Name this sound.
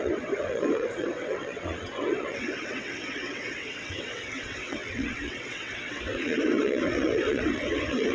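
room ambience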